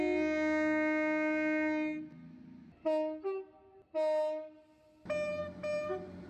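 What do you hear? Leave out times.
Train horns sounding repeatedly: a long blast.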